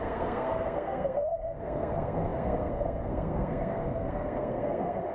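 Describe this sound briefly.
Mitsubishi L200 pickup's engine revving hard under wheelspin in deep mud, its pitch wavering, over the rushing noise of spinning tyres throwing mud.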